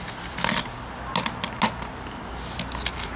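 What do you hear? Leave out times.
Steel claw hammer knocking apart solidified thermite slag crusted around a padlock: about ten sharp, separate strikes at an uneven pace.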